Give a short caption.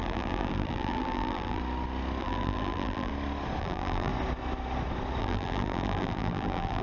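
BMW R80 G/S air-cooled flat-twin (boxer) engine running on the move, heard from the rider's seat, its note rising and falling several times as the rider accelerates and changes gear.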